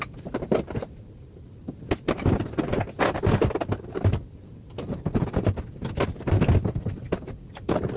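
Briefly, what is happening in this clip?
Irregular clicks, knocks and rattles of hands working on the plastic panels and fittings of a Samsung floor-standing air conditioner.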